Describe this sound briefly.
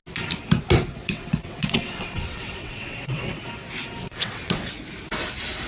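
Plastic LEGO bricks clicking and snapping together as they are pressed into place and handled, in irregular clicks.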